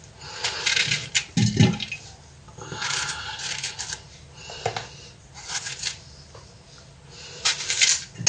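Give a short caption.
Kitchen knife cutting through fresh apples held in the hand: irregular crisp cuts and scrapes as bruised spots are trimmed and the apples divided into pieces. A few soft knocks come between the cuts.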